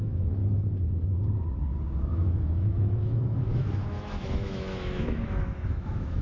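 A 2001 Mazda Miata's four-cylinder engine revving and pulling hard through an autocross course. The sound swells and turns brighter as the car comes nearest, about four seconds in.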